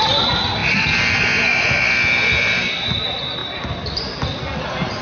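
A basketball being dribbled on a hardwood gym floor during play, with voices in the hall. About a second in, a loud steady high-pitched tone sounds for about two seconds.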